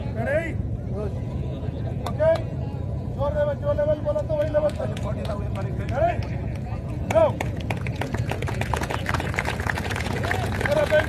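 Motorcycle engine running steadily at idle, under the chatter and scattered calls of a crowd.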